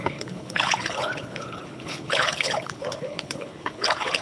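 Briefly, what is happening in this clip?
Shallow river water sloshing and trickling in several short splashes.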